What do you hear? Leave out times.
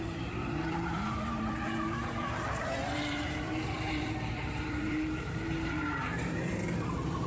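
Drift cars sliding through the course.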